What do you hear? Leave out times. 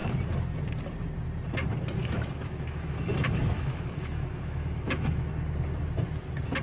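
Steady engine and road rumble inside a vehicle's cab.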